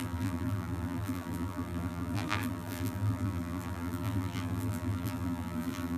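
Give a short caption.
Steady low hum from a grill running on full blast and the kitchen ventilation around it.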